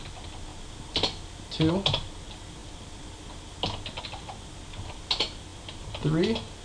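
Computer keyboard typing, keys struck in short irregular runs.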